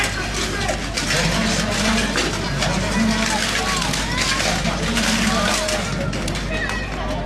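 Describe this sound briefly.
Spectators' voices and chatter, with many sharp clanks and knocks from armoured fighters' weapons and armour during a medieval reenactment duel.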